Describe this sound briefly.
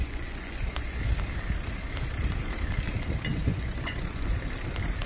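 Bicycle rolling over a bumpy dirt track: a steady low rumble with occasional light rattles and clicks from the bike.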